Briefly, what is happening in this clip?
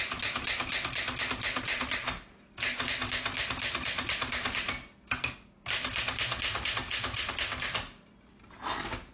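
Densmore No. 4 upstrike typewriter being typed on.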